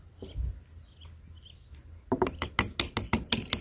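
Rapid run of light, sharp taps, about eight a second, starting a little over halfway in: a screwdriver handle tapping on a carburetor body to seat the float's push pin.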